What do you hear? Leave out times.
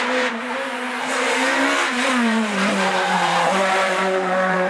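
Rally cars driven hard one after another through the bends, their engines revving up through the gears with a sharp drop in pitch at each shift.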